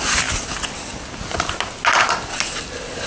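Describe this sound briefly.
Whiteboard eraser wiping across a whiteboard: faint, steady rubbing strokes.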